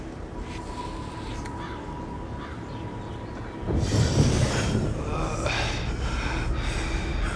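A faint steady thin tone, then from about four seconds in a man's heavy, ragged breathing with gasps.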